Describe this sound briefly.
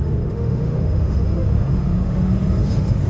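1979 Chevrolet C10's original 250 cubic-inch inline-six running under way with a steady low rumble.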